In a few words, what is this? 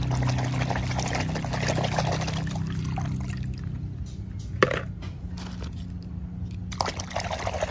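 water splashing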